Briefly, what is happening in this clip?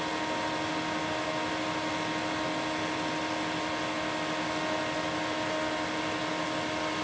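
Induction heater running steadily as it heats water in a steel can: a constant hum made of several steady tones over an even hiss.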